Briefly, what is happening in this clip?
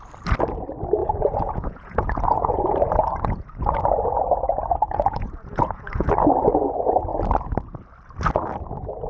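Muffled gurgling and sloshing of water, broken by irregular knocks.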